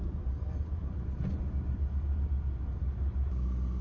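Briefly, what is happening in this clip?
Small single-engine propeller airplane's engine and propeller droning, heard from inside the cabin, with an uneven rumble while it rolls on the runway.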